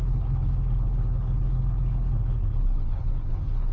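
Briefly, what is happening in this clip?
Bedford YMQ coach's diesel engine running steadily at low speed, heard from the driver's cab as a continuous low drone.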